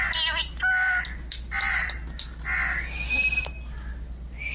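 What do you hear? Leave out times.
A parakeet calling over and over.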